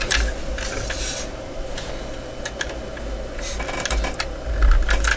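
Irregular light clicks and taps of plastic parts as a 2020 Corvette Stingray scale model kit is handled and turned on a desk mat, a snap-in taillight being worked into its body.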